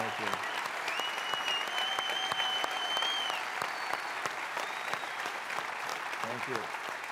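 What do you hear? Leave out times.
Standing ovation from a large audience.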